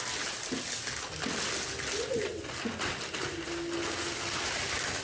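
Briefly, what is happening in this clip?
Plastic and paper packaging crinkling and rustling as small packets are handled and a packing bag is opened, with an uneven run of sharp crackles throughout.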